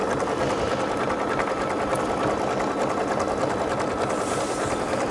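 Home embroidery machine running steadily, stitching straight diagonal accent lines into a quilt block in the hoop; a fairly quiet, even mechanical sound.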